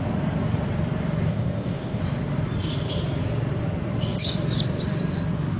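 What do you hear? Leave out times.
Infant macaque giving high-pitched screams.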